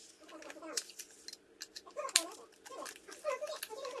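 Scattered sharp clicks and light handling noise from a fabric strap being fitted onto the plastic band of an EMS face-lift device.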